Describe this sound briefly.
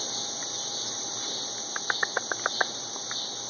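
Young raccoons feeding at plastic food trays.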